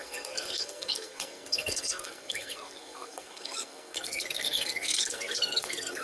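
A hoe chopping and scraping into dry grass and weeds, heard as scattered sharp clicks and rustling. High twittering chirps are busiest from about four seconds in.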